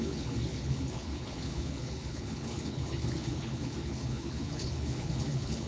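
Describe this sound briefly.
Shower water running steadily behind the curtain, a constant low rushing noise.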